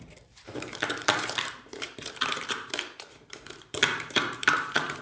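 A spoon stirring and scraping a wet, gritty paste of sand, sawdust and Fevicol glue in a small plastic bowl, in quick irregular scrapes with a brief pause about three and a half seconds in.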